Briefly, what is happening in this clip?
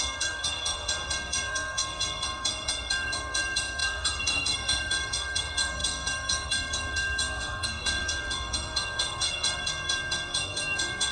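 Railroad grade-crossing warning bell ringing rapidly and steadily, over a low rumble.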